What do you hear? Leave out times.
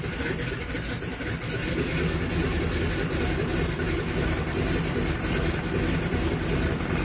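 One of the Pratt & Whitney Wasp radial engines of a 1928 Ford 5-AT-B Tri-Motor catching and starting up.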